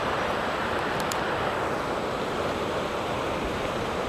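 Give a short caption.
Steady rushing of whitewater from a small river rapid, with a couple of faint clicks early on the way.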